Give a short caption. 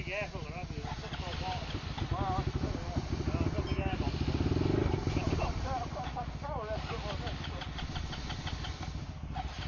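Honda Monkey 125's single-cylinder four-stroke engine idling steadily.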